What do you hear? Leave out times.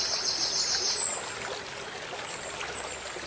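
Steady rush of a small waterfall and stream running over rocks.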